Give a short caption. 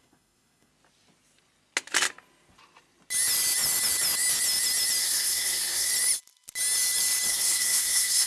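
A hand file shaping a small metal part spinning in a drill press chuck, making high, hissing scraping with a steady squealing tone. It comes in four long stretches with near-quiet gaps between.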